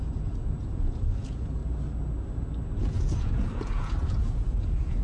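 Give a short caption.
A car driving on a winter road, heard from inside its cabin through a dashcam: a loud, steady low rumble of engine and road noise.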